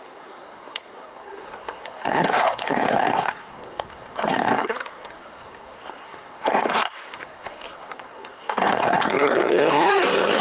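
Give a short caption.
Poulan Wild Thing two-stroke chainsaw pull-started: three short bursts of firing.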